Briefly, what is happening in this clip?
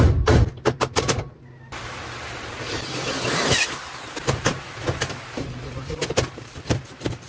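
Metal wall-angle strip knocking and clattering against a plywood wall as it is fitted.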